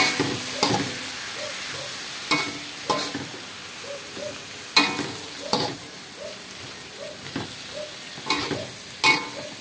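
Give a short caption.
Metal spatula scraping and knocking against a metal wok while pounded cassava leaves are stir-fried, over a steady sizzle.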